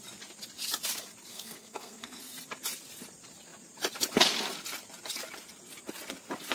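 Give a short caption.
Split bamboo strips being worked by hand: irregular clicking, cracking and rattling as the dry strips knock together and snap.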